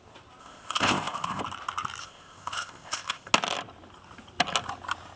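Sharp plastic clicks and knocks from toy model-railroad cars being handled, about five spread through, with a short rattling rush about a second in.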